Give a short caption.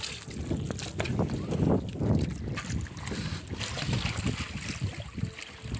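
Wind buffeting the microphone on a small boat at sea: an irregular gusting rumble, with scattered short knocks and rustles of handling.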